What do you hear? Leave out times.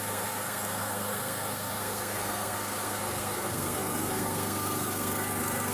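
5.5 hp single-cylinder 168F-type generator engine, running on LPG, pull-started.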